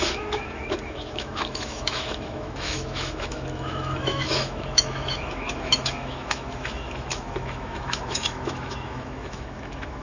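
Close-up eating sounds: a mouthful being chewed, and wooden chopsticks clicking and scraping against a glazed ceramic plate as food is picked up, the sharp clicks coming more often in the second half.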